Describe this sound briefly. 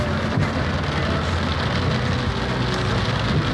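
Heavy rain on a car's roof and windscreen, heard from inside the cabin over the low steady hum of the moving car.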